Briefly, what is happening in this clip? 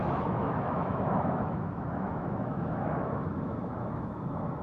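Jet airliner engines: a loud, steady rushing noise that starts abruptly and holds throughout, with a few low thumps of wind on the microphone.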